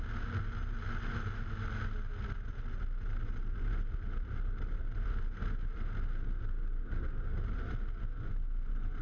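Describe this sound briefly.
Silver hatchback's engine at full racing pace, its pitch rising and dropping several times as it revs through the gears and slows for corners. Heavy wind rush on the outside-mounted microphone sits over it.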